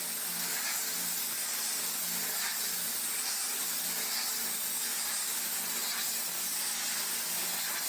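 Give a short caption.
Pressure washer blasting the soaked emulsion out of a screen-printing screen's mesh: a loud, steady hiss of high-pressure water spray over the washer's pump hum.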